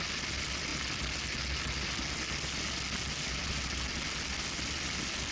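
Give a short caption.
Steady roar of wind rushing over a camera mounted on the outside of a BMW 1M at track speed, with deep rumble, tyre and road noise and the car's running engine mixed in.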